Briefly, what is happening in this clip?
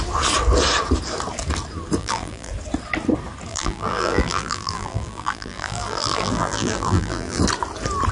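Someone chewing and biting on pig's feet, with soft crunches and scattered clicks.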